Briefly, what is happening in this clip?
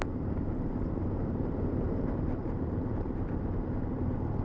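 Harley-Davidson Road King's V-twin engine running steadily at highway cruising speed, heard from the saddle together with road noise.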